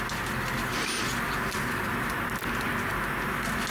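A few light clicks and taps as a small magnet and 3D-printed plastic bracket parts are fitted by hand, over a steady low hum and hiss.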